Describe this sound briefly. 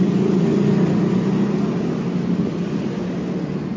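Road traffic.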